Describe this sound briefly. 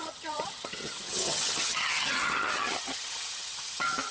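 Metal spatula scraping and knocking against a large wok while hot oil sizzles with food frying in it. There are frequent short scrapes over a steady sizzle.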